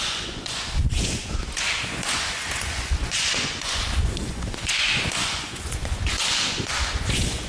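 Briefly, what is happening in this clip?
An eskrima partner drill with wooden training sticks: sharp, irregular clicks and taps as sticks and hands meet, with thudding footfalls on the mat and swishing movement.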